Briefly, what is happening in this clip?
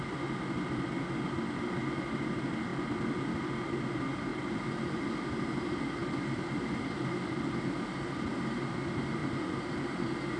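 Steady shipboard machinery drone: a low hum with a fixed higher whine over it.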